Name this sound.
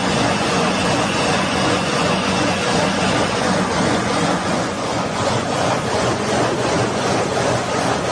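machinery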